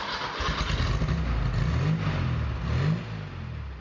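Porsche 912's freshly rebuilt air-cooled 1.6-litre flat-four, running just after start-up through a Dansk sports exhaust. It is revved twice, rising and falling in pitch, then settles back to a lower idle near the end.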